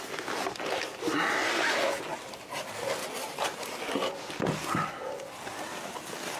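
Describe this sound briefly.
Handling noises in a small room: scattered rustles and light knocks.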